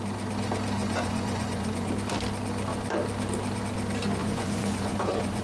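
IBM Correcting Selectric II electric typewriter switched on and idling: its motor gives a faint steady hum, with a few light mechanical clicks as the carriage and platen are handled, two sharper ones near the middle.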